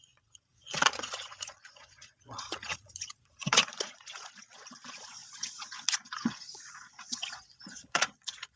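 Shallow water splashing and sloshing in irregular bursts, with several sharp splashes, the loudest about three and a half seconds in.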